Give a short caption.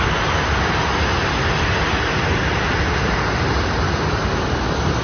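Wind buffeting the microphone, a steady low rumble over a constant rushing hiss.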